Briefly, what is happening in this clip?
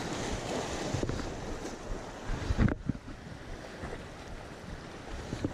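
Waves washing and foaming over rocks, with wind buffeting the microphone.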